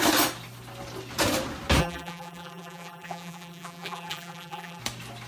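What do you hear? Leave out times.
Dishes and utensils clattering.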